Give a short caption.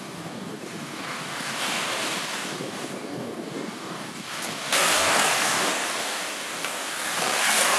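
Waves washing onto a sandy shore.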